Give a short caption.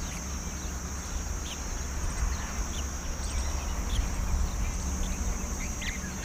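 Small birds chirping: many short, quick, falling chirps scattered throughout, over a steady high hiss and a low wind rumble.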